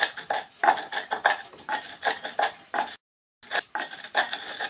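Wooden pestle pounding in a small metal bowl: a steady run of knocks, about three a second, each with a short metallic clink, broken by a brief silent gap about three seconds in.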